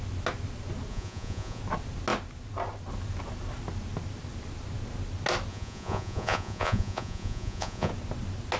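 Sharp plastic clicks and knocks as the Cr-48 laptop's bottom case is pressed and snapped back onto the chassis, and the laptop is handled. There are about eight separate clicks, the two loudest about two and a half and five and a half seconds in.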